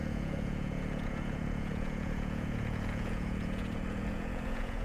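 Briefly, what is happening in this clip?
Motorcycle engine running steadily at low speed.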